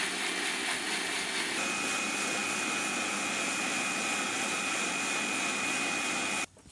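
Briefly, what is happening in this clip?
Electric mixer grinder running at full speed, blending a chocolate milkshake of milk, ice cream and biscuits.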